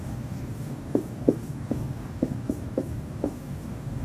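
Dry-erase marker writing on a whiteboard: a quick run of light taps and short scratchy strokes, bunched between about one and three and a half seconds in.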